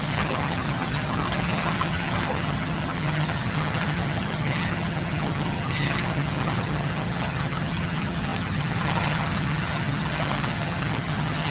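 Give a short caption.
Sea waves washing onto a beach at a steady level with no big surges, with brief small splashes scattered through.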